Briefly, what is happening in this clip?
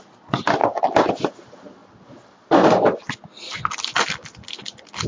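Silver foil-wrapped trading card packs crinkling and a cardboard box being handled, in irregular bursts of rustling with sharp taps.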